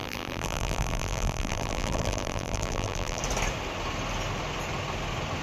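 Farm tractor's diesel engine running. About half a second in it revs up sharply with a loud, even firing beat, then settles back to a steadier run after about three seconds.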